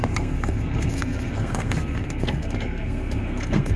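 Steady low road and engine rumble inside a moving car's cabin on new tires, with scattered light clicks and rattles.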